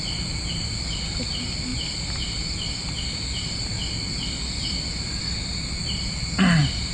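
Night chorus of crickets and other insects: a steady high-pitched trill with a pulsed chirp about three times a second. Near the end a short low human voice sound, falling in pitch, stands out briefly above it.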